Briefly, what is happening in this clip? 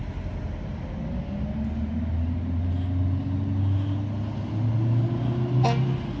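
Fire engine and other emergency vehicles driving up through an intersection.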